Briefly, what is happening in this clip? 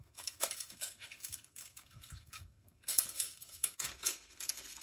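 Plastic Connect Four discs clicking and clattering as they are handled in the tray and dropped into the plastic grid: a run of irregular sharp clicks, some in quick clusters.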